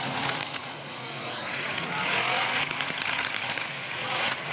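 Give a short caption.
Demolition derby cars' engines revving and running in the arena, a loud continuous din mixed with crowd voices.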